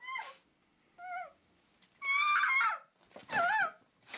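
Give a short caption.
A woman's shrill, wavering cries, about five in a row, sliding up and down in pitch with an animal-like yowl, as she thrashes in a chair.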